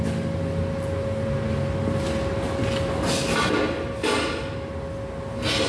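Steel parts clanking on a steel workbench as a welded bar is handled: four sharp metal knocks in the second half, over a steady faint hum.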